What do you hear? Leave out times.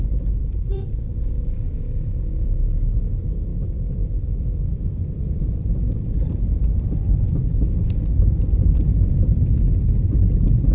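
Steady low engine and road rumble of a taxi heard from inside the cabin as it drives through traffic.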